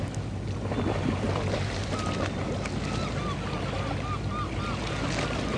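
Waterside ambience: a steady low rumble with wind on the microphone. From about two and a half seconds in there is a run of short, repeated chirps, about three a second, and a single knock just before the end.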